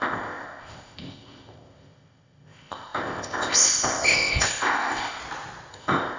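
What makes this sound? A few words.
table tennis ball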